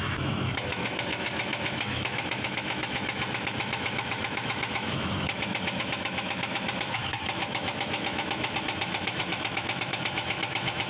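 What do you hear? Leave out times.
Hydraulic rock breaker on a Caterpillar excavator hammering into stone, a rapid, steady pounding over the running diesel engine, with a few brief pauses.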